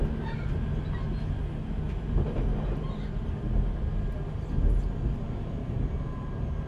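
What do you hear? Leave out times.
Running sound inside a JR Central 383 series electric limited-express motor car: a steady heavy rumble of wheels on rail with many short clicks and knocks, and the whine of its Toshiba GTO inverter and traction motors.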